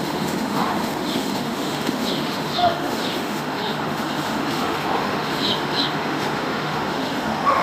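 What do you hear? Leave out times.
Puppies playing in snow, giving a few faint, short, high-pitched squeaks and yips over a steady hiss.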